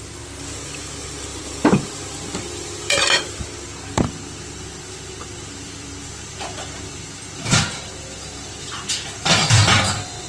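Kitchen containers and utensils being handled: a handful of separate sharp clinks and knocks, with the loudest cluster near the end.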